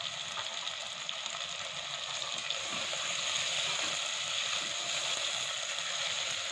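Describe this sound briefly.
Chicken pieces and chopped onions sizzling in hot oil in a pot: a steady frying hiss that grows gradually louder.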